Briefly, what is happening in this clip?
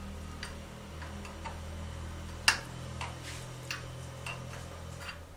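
Irregular sharp metal clicks and taps of a spanner on the nut of a braided flexible supply hose at a chrome angle stop valve, being tightened.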